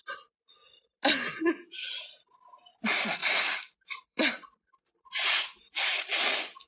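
A woman laughing hard into a tissue held over her nose and mouth: about six breathy, noisy bursts, some up to a second long, a few starting with a short falling voiced squeak.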